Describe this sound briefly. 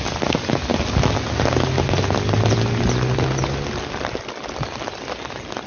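Heavy rain pouring onto flooded ground and water, a dense patter of many sharp drop hits.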